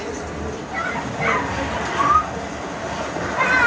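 A few short, high calls that bend in pitch, about a second apart, over a steady background noise.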